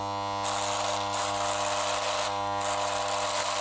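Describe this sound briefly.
Electric hair clipper running with a steady buzz.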